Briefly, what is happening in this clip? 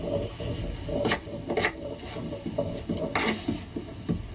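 Kitchen knife slicing potatoes on a wooden chopping board: repeated sharp knocks of the blade on the board and rasping cuts, at an uneven pace.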